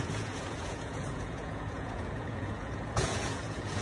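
Steady background noise, a hiss with a low hum beneath it, with one short burst of louder noise about three seconds in.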